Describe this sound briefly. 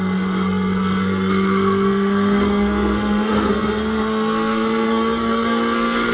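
Ferrari 488 GT3's twin-turbocharged V8, heard from inside the cockpit at racing speed. The revs sink and climb slowly through corners, with a few sudden steps in pitch at gear changes.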